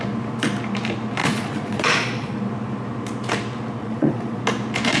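Vinyl wrap film being worked by hand on a car hood: a run of short, irregular scrapes and crackles from the hard card and the film, the loudest about one and a half seconds in.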